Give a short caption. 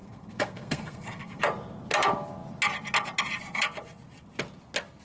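Screwdriver tip clicking, tapping and scraping against a loose exhaust heat shield around a catalytic converter as metal wool is packed into its gaps.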